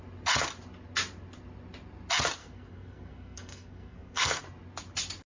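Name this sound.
airsoft rifle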